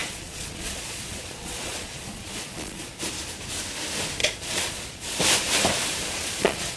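Rustling of clothes being handled, with a few light clicks and knocks.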